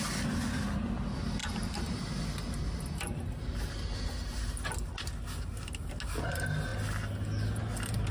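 A few scattered metallic clicks and clinks of a socket wrench and extension being handled and fitted onto the oil filter's centre bolt.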